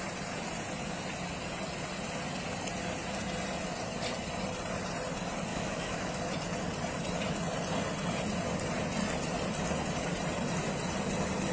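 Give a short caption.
Passenger train rolling slowly, a steady rumble with a few faint clicks and a thin steady whine.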